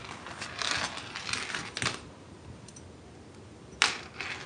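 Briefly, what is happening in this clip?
A kitten batting at a dangling lanyard on a hardwood floor: irregular sharp clicks and clinks with short rustles between them.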